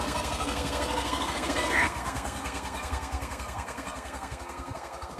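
Hero Super Splendor's single-cylinder 125 cc four-stroke engine running, then pulling away and growing steadily quieter as the motorcycle rides off. A short high-pitched blip about two seconds in.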